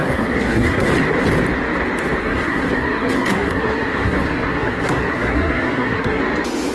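Steady machine-like whirring noise, with a few light knocks and scrapes as a cardboard box is handled early on; the whir's higher note cuts off about six and a half seconds in.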